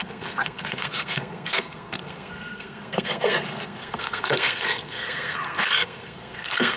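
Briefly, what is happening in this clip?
Knife slicing bell peppers into strips on a wooden cutting board.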